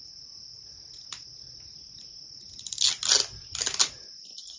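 Insects trilling steadily at one high pitch. A few brief crunching, rustling noises come about three seconds in and again near four seconds.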